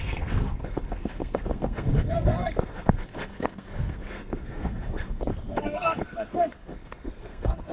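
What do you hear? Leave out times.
Footsteps of a cricketer moving on foot across the grass, picked up by a body-worn action camera as a run of irregular thuds, with brief distant shouts a couple of times.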